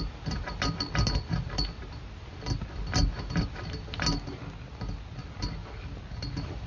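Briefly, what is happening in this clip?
Drain inspection camera head and its push rod clinking and knocking against the inside of a drain pipe as it is fed along: irregular sharp taps, some in quick clusters, with a faint high tone coming and going behind them.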